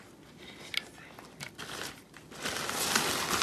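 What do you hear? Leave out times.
Plastic and paper packaging rustling and crinkling in short scattered crackles.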